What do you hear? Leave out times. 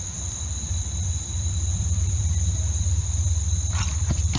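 Crickets trilling steadily over a low outdoor rumble.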